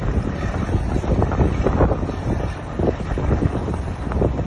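Wind buffeting the microphone over the steady rumble of the truck cranes' engines running while they hoist a fishing boat.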